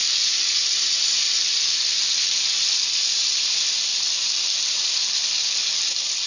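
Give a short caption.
Marinated chicken pieces frying in hot oil with fried onions: a steady, loud sizzle, while a wooden spatula turns the meat in the pan.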